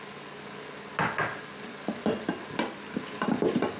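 A bamboo spurtle stirring flour into browned ground beef in an Instant Pot's stainless steel inner pot. It gives a series of irregular scrapes and knocks against the pot, starting about a second in, over a faint steady sizzle from the meat cooking on sauté.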